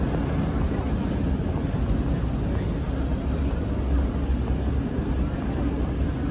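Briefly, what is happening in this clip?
Busy city street ambience.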